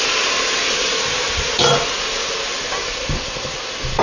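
Rinsed fish carcasses (bones, fins and flesh) sizzling steadily in hot olive oil in a stainless steel pot as they begin to sweat for a fish stock. There is a single sharp knock just before two seconds in.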